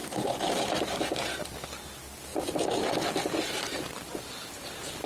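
Kitchen knife cutting fresh pineapple on a wooden cutting board: a few faint knocks of the blade against the board, then a longer crunching cut through the fruit about two seconds in.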